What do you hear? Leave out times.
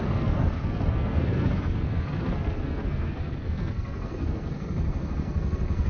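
Wind buffeting the microphone while riding, a steady deep rumble with a hiss above it and no engine note.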